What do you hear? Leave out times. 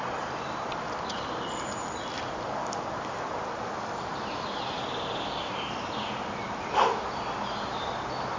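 Woodland ambience.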